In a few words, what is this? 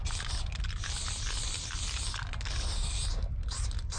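spray can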